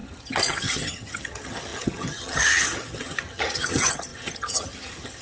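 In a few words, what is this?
dog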